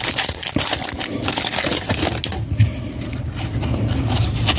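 Green foil trading-card pack crinkling as it is torn open, then softer rustling of the cards inside being slid out and handled.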